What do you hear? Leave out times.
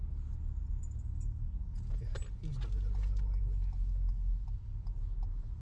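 Car cabin noise: the engine and tyre rumble of a car.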